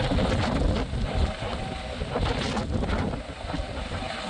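Hovering helicopter heard through heavy wind buffeting on the microphone: a steady low rumble with gusts that rise and fall.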